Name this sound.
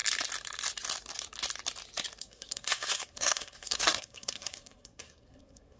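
foil wrapper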